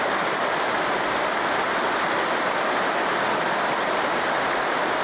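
Steady, even rush of river water, unbroken and unchanging.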